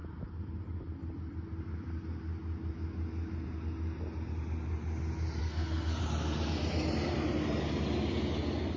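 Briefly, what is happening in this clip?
Diesel-electric locomotives hauling a fully loaded coal train up a grade, heard approaching: a deep, evenly pulsing engine rumble that grows steadily louder.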